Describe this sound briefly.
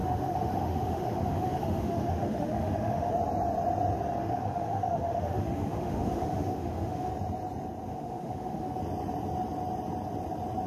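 Home-made diesel burner running: a spray gun blows atomised diesel into a slotted steel tube and the flame burns with a loud, steady rushing sound that has a hum in it.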